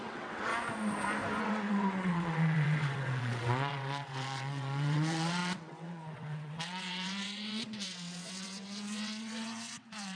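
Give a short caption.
Peugeot 206 rally car engine at full race pace.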